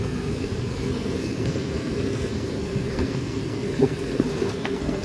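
Steady low rumble of background noise, with a couple of short metal clinks about four seconds in from a ladle knocking inside a large aluminium soup pot.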